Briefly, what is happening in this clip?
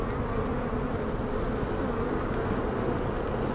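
A honeybee colony buzzing in a steady, even hum around an open hive during a frame inspection.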